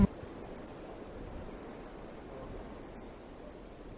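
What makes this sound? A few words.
insects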